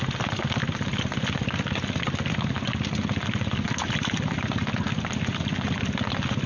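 Steady low drone of a running motor with a fast even pulse, with scattered light ticks over it.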